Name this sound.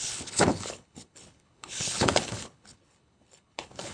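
book pages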